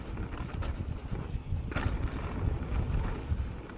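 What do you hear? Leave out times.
Mountain bike riding down a dirt singletrack: a steady rumble of tyres and wind with many small knocks and rattles as the bike runs over bumps, roots and leaf litter.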